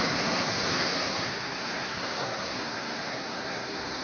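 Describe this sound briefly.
Sea surf.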